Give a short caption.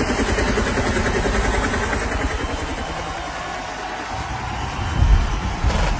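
Live concert arena intro.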